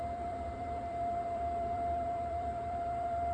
Soundscapes > Indoors
Immunoanaylyzer idling noises
Beeping and grinding noises that come from the machine when it is idling. An ELISA VIDAS immunoanalyzer. I took the recording with my iphone 14